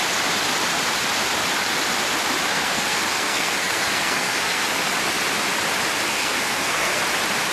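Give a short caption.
Steady rushing of water from a small waterfall and a shallow stream running over rocks.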